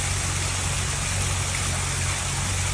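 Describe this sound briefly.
Steady trickling and splashing of water flowing into a koi pond, with a steady low hum underneath.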